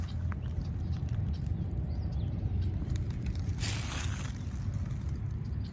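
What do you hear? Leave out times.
Footsteps and rustling in dry leaf litter.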